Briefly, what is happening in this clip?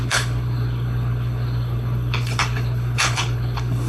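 AA batteries being pressed into the plastic battery holder of a small robot kit: a handful of short, sharp clicks spread irregularly.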